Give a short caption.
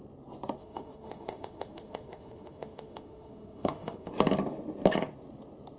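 Handling noise.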